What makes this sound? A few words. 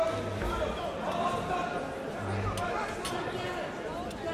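crowd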